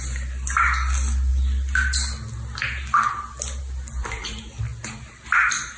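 Small splashes and drips of water in a plastic tub as a baby monkey paddles and swims in it, a string of short wet sounds about one or two a second.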